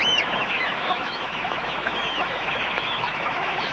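A large flock of waterbirds calling continuously, many short overlapping calls blending into a steady chatter.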